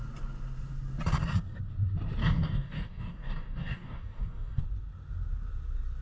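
Gravity-powered mountain coaster sled running along its tubular steel track: a steady low rumble of the wheels, with a run of quick clacks, about four a second, for a couple of seconds around the middle, and a single click a little later.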